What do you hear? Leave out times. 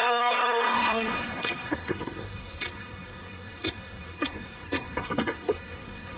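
A low steady motor hum with a few sharp knocks.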